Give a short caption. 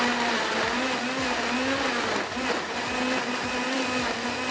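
Electric countertop blender running, grinding boiled tomatoes, onion and Kashmiri chillies with a little water into a wet paste.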